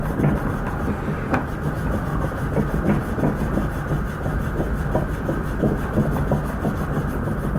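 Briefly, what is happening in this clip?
A 52100 steel knife edge sawed back and forth in a groove of a wooden stick loaded with white aluminium-oxide compound: a faint, continuous rubbing with scattered light clicks. This is the polishing stage that removes the 1000-grit waterstone scratches toward a mirror bevel.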